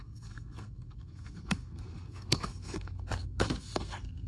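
Hands handling paper and a cardboard box: soft rustling with scattered light taps and clicks, a little denser near the end.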